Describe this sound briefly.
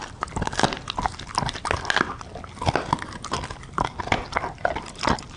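Siberian husky chewing raw meat and bone, a steady run of sharp, irregular crunches and bites.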